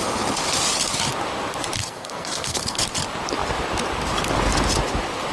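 Irregular crunching and clicking as a steel tape measure is pushed down into deep fresh snow.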